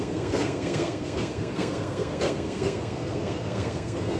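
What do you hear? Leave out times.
ICF DEMU train running at speed over a steel truss bridge, heard at an open carriage window: a steady rumble with a quick, irregular run of wheel clicks over the rail joints.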